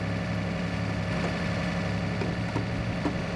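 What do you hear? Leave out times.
An engine running steadily at idle.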